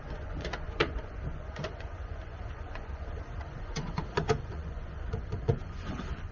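Scattered small clicks, taps and knocks as wires and a screwdriver are handled at an RV's open power distribution panel, over a steady low hum.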